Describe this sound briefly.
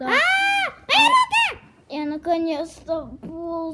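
A child's high voice singing and vocalizing without clear words.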